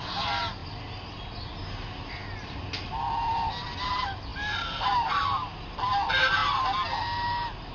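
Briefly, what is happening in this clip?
A flock of domestic geese of the brown swan-goose type honking.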